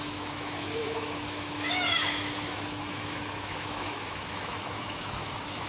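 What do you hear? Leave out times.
Steady splashing rush of thin water jets pouring from spouts into a swimming pool, over a faint steady low hum.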